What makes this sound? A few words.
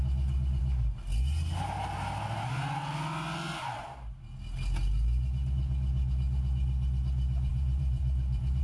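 car engine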